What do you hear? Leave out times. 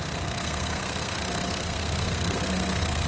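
Honda Mobilio's 1.5-litre four-cylinder petrol engine idling steadily, heard close up in the engine bay.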